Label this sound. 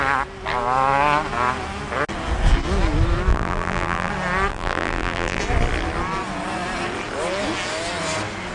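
dirt bike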